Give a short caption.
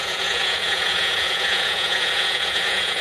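Magic Bullet personal blender running, its motor and blade blending pesto, with a loud, steady whir.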